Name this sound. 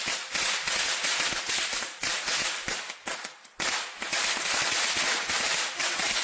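firecrackers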